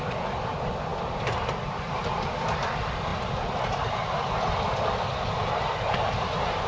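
Miniature railway train running along its track, heard from the front of the train: a steady running noise with a few scattered clicks from the wheels on the rails.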